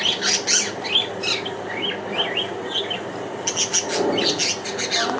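Budgerigar chattering: quick runs of short chirps and warbles in spells, busiest in the second half.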